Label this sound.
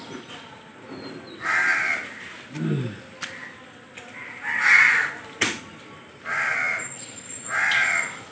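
crow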